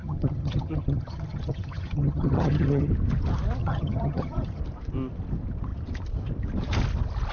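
Wind buffeting the microphone over a choppy sea, a steady low rumble, with water slapping against the hull of a small outrigger boat as a fishing net is hauled in over the side.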